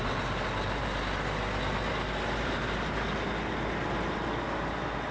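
Heavy lorry towing a long low-loader trailer passing close at low speed on a wet road: steady diesel engine noise with the hiss of many tyres on the wet surface.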